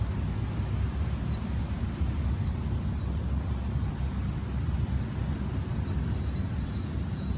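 Steady low rumble of distant road traffic, with no distinct events.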